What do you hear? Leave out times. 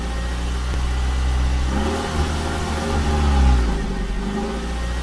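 Car engine idling with a steady low hum and revved in short blips several times, its pitch rising and falling with each blip.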